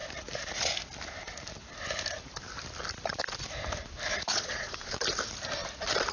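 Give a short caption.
Thick wet mud squelching and sucking as a bare hand digs and scoops it out of a hole, in irregular wet smacks.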